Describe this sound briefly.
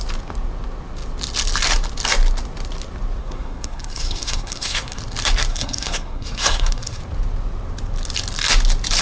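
Foil trading-card packs being ripped open one after another.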